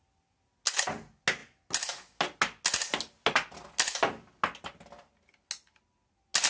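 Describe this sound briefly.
Shell-ejecting toy M16 cap gun firing caps with sharp cracks.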